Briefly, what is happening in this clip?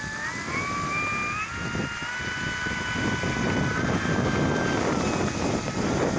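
Electric motor and propeller of a large RC model Corsair (260 kV motor) whining up as the throttle opens for its takeoff run on grass.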